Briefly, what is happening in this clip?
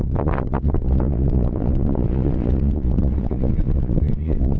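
Strong, gusty wind buffeting the microphone: a steady low rumble with louder gusts that swell and die away several times.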